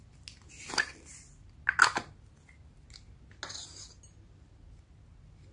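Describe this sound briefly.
Small plastic apple-shaped pots being opened and foam beads shaken out of them onto slime, making irregular sharp clicks, snaps and rustling crackles.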